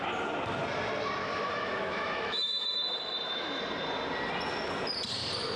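Basketball bouncing on the court floor as it is dribbled during play, with voices and short high squeaks echoing around a large sports hall.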